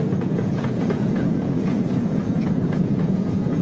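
Small tourist train running along its track, heard from on board: a steady rumble of the cars rolling, with faint scattered clicks from the wheels and track.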